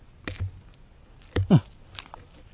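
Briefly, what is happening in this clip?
A few short scrapes and thuds of a hand tool digging and chopping into packed soil and tree roots. The strokes are irregular.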